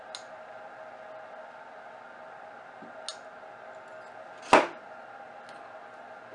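A hand tool cutting away a damaged section of a circuit board trace: a few light clicks, then one sharp snap a little under five seconds in. A faint steady hum sits underneath.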